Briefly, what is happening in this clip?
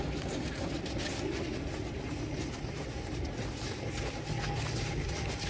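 Footsteps crunching on packed snow, a quick irregular series of crunches over a steady low rumble.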